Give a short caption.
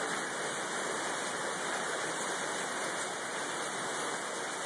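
Hail and heavy rain pelting down onto a wooden deck and the yard in a dense, steady hiss and patter, with faint scattered ticks of hailstones.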